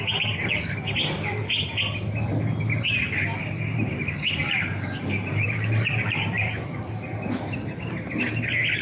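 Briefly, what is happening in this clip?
A flock of small birds chirping and chattering nonstop, many short calls overlapping, over a low steady hum.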